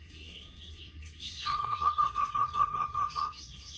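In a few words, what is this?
dove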